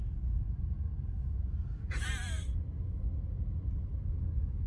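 Steady low rumble of a car being driven, heard from inside the cabin. About two seconds in there is a short vocal exclamation.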